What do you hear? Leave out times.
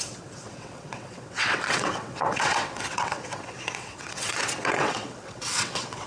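Pages of a picture book being turned and handled: a series of short papery rustles and flaps.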